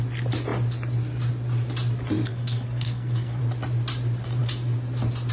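Trading cards being handled and slid into clear plastic sleeves: scattered soft clicks and rustles at irregular intervals, over a steady low hum.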